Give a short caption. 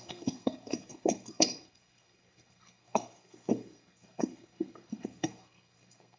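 A plastic bottle of clear glue squeezed upside down over a plastic bowl, the glue squirting out with quick squelches and clicks in two bursts, separated by a short pause.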